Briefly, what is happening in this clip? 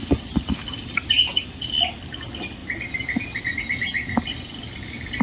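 Insects and birds chirping and trilling, over a steady high insect buzz.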